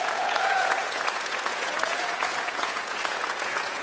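Audience clapping and cheering, with a few shouted whoops, loudest in the first second.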